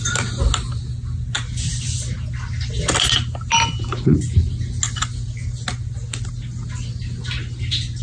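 Parts of a wooden folding guitar stand being handled and fitted together: scattered light clicks and knocks of the wooden legs, screw and tightening knob, the loudest cluster about two and a half seconds in.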